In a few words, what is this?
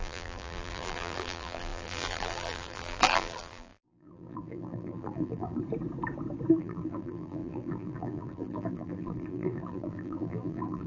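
water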